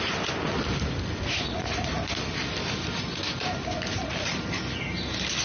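Newspaper wrapping rustling, with small clicks and taps as jute twine is pulled off a plant's wrapped root ball by hand; a louder crinkle near the end.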